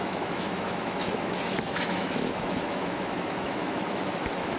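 Steady cabin noise of an Airbus A380 in flight: the even rush of airflow and engines heard from an economy seat, with one short click about two seconds in.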